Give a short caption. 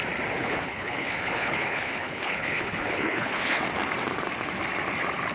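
Steady rush of moving water at the shoreline.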